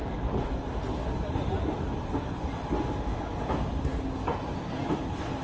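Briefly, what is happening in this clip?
Express passenger coach rolling slowly out of a station: a steady rumble of wheels on rail, with irregular clicks and knocks as the wheels cross rail joints and points.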